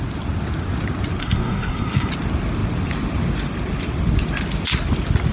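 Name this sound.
campfire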